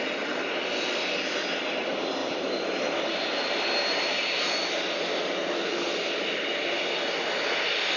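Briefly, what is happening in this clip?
Airbus A320-200 jet engine running during pushback.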